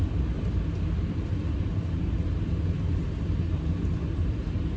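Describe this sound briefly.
Steady low rumble of a car's engine and tyres on a wet road, heard from inside the cabin while driving.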